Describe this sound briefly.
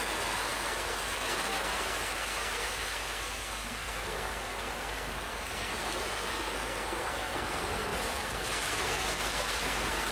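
Small waves breaking and washing up a sandy beach.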